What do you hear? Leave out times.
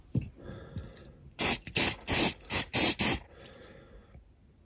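Glue activator spray.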